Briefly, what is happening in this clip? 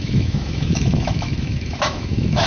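Metal hand tools clinking and knocking on a boat's inboard engine as it is unbolted from its mounts for removal.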